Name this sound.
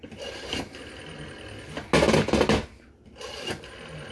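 telephone handset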